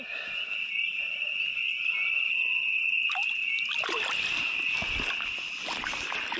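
Shallow lake water sloshing and splashing around hands holding a bowfin as it is revived and let go, with two sharper splashes about three and four seconds in. A steady high-pitched drone runs underneath throughout.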